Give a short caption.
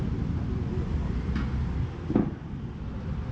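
Steady street traffic rumble, with a few short knocks.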